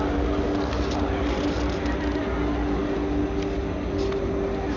Gijon. LEV09
2009/5/3. 6:03 a.m. Laboral university. Leaving the concert of Byetone. From the intense noise to the silence of the night... and going to sleep after a strenuous weekend.
Gijón, Asturias, Spain